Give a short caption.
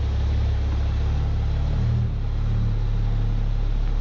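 Ram pickup's 6.7 Cummins diesel engine running at low speed as the truck is driven slowly into position.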